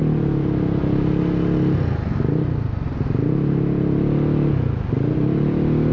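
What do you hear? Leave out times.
Yamaha X-Ride scooter engine running through a Tekamoto Trioval aftermarket silencer while ridden in slow traffic.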